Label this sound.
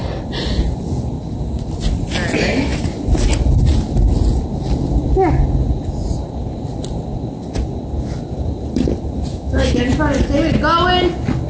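baseball glove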